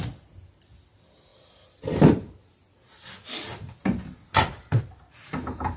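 A wooden workpiece and hand tools being handled on a wooden workbench. There is a heavy wooden knock about one and a half seconds in, a sharp knock a little past the middle, and lighter clunks and clatter around them.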